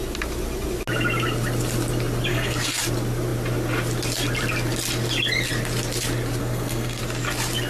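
Paper wrapper of an ice cream sandwich rustling and crinkling as it is unwrapped by hand, in short crackles. Birds chirp in the background, and a steady low hum comes in about a second in.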